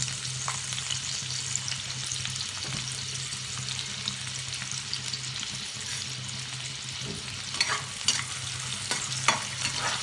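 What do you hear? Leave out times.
Chopped onions sizzling in hot oil in a non-stick kadai, a steady frying hiss over a low hum.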